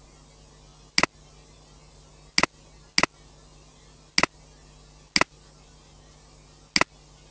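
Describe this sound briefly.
Computer mouse clicks.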